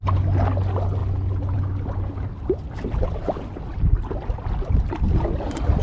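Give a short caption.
Canoe being paddled through choppy lake water: paddle strokes splashing and water slapping against the hull, with small knocks.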